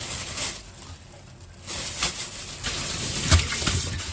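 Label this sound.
plastic bag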